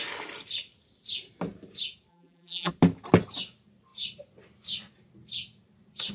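Tap water running into a bowl of soaking orange peels stops about half a second in. Then a small bird chirps over and over, short high chirps about every half second, with a few sharp knocks from handling at the sink partway through.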